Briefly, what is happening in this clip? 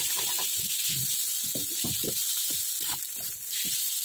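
Oil sizzling in a steel wok while a wooden spatula stirs and scrapes, knocking against the pan again and again: rice vermicelli being stir-fried.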